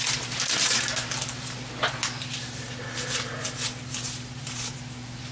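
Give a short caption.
Magic.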